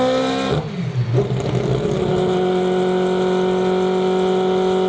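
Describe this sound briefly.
Turbocharged four-rotor rotary engine of an all-wheel-drive Mazda RX-7 running hard on a chassis dyno.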